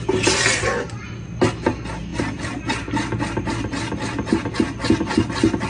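A metal spoon stirring thin batter in a round metal cake pan, scraping against the bottom and sides in quick, repeated strokes as freshly added water is mixed in.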